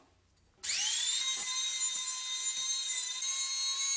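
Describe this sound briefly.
Woodcarving power tools and hand tools on a wooden car body.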